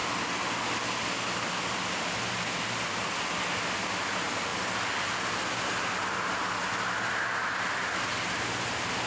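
Heavy rain falling over the city, a steady hiss that swells briefly about two-thirds of the way through.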